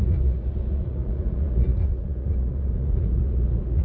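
Steady low rumble of a car being driven, heard from inside the cabin: engine and road noise.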